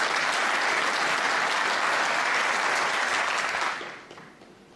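Snooker audience applauding, dying away after about four seconds.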